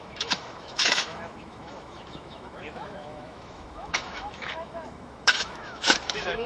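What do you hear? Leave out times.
A long-handled shovel digging a planting hole: the blade strikes and scrapes into soil and stones in a run of sharp, irregular hits.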